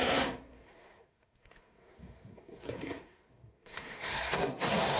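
Cordless DeWalt drill driving screws through a shower door's chrome wall track into the wall, called a noisy drill. It runs briefly at the start, goes quiet, then runs again for a longer stretch near the end.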